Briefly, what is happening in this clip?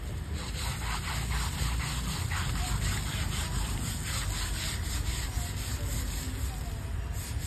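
An elephant's hide being scrubbed during its bath.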